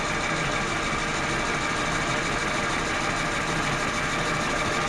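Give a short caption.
Monarch lathe running while a ceramic insert takes a facing cut across a quenched, untempered 4140 steel sheave.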